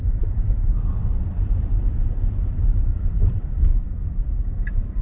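Steady low rumble of road and tyre noise inside the cabin of a Tesla Model X driving slowly.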